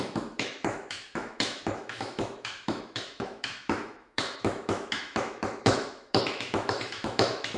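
Tap shoes striking a hard floor in a quick tap-dance routine, a rapid run of sharp taps. There is a brief break about four seconds in, and the routine ends with one loud closing stamp near the end.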